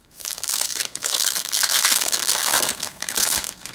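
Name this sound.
card pack wrapper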